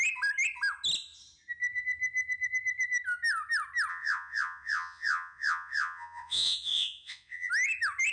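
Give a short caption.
White-rumped shama singing loudly in an unbroken run of varied phrases.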